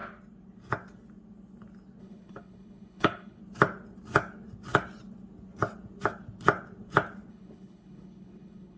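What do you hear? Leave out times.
Kitchen knife slicing garlic cloves on a wooden cutting board.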